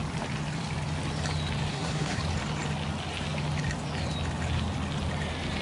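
Cart driving along a dirt track: a steady low hum from the cart with tyre noise and small rattles and clicks.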